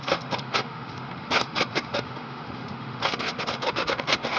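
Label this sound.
cutlery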